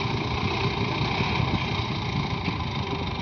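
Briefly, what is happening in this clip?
Belarus tractor's diesel engine running as the tractor drives closer, growing steadily louder.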